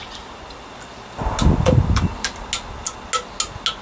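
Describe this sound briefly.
Water dripping into a tray of water in irregular single plinks.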